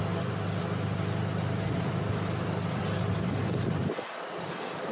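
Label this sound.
motor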